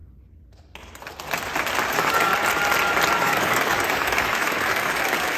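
Audience applauding, breaking out suddenly about half a second in after a brief hush, then holding steady.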